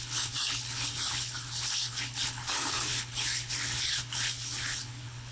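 Wet hands rubbing water over a lathered face and neck: a run of soft, irregular swishing rubs as the shaving lather is rinsed off between passes.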